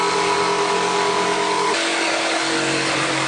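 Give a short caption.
Corded electric jigsaw running steadily, its blade cutting a hole through a thick wooden cabinet top. The motor's tone shifts abruptly a few times.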